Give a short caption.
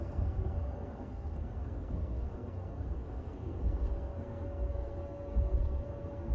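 Interior sound of a Škoda ForCity Smart Artic tram running along the street: a continuous low rumble of wheels on rails and running gear.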